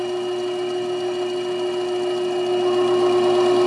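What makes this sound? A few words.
electric motor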